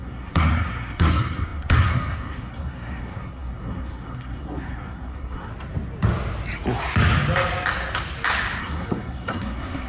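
A basketball bounced three times on a gym floor, about two-thirds of a second apart, as a player dribbles at the free-throw line before shooting. Later comes a louder knock among scattered voices in the gym.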